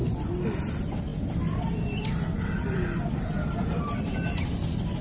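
Outdoor ambience: a steady high-pitched insect drone with faint, scattered bird calls.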